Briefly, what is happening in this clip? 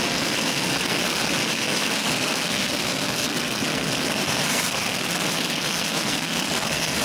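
Steady rush of wind over a handlebar-mounted camera's microphone while cycling at speed.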